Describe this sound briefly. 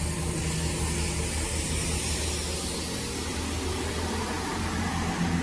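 Great Western Railway Class 165 diesel multiple unit pulling away from the platform, its underfloor diesel engines working under load.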